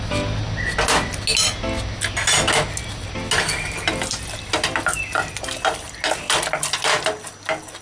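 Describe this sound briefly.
A metal fork clinking and scraping on a ceramic plate, and a wooden spoon stirring and knocking against a stainless steel pot of stir-fried vegetables.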